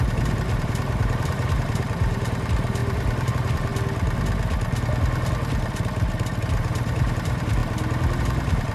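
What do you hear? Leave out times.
Motorbike engine running steadily, a continuous low rumble that doesn't stop or change much.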